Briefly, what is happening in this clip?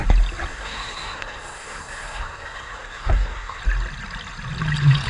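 Underwater scuba breathing.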